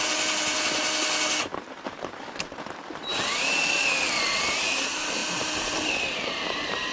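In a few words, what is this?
drill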